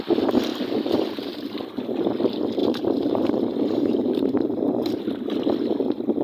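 A fishing boat's engine running steadily, a continuous dense drone.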